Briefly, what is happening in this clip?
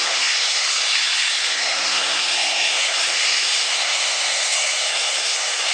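Multi-engine modified pulling tractors running loud, their engines giving a steady, hard mechanical din.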